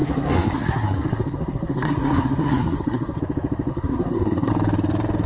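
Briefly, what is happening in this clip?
A Suzuki DR dual-sport motorcycle's single-cylinder four-stroke engine runs close to the microphone, idling steadily.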